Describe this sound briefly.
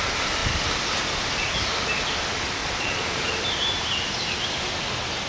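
Outdoor garden ambience: a steady even hiss with faint, scattered bird chirps here and there.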